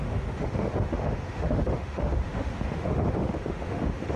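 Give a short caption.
A river in spate rushing through a dam's open gates, a loud steady sound of churning white water, mixed with uneven wind buffeting on the microphone.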